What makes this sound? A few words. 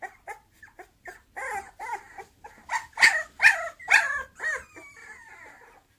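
puppy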